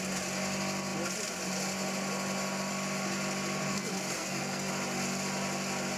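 A leaf chopper-grinder machine running steadily as it shreds green leaves, a loud machine hum with a hiss over it. The hum dips briefly twice.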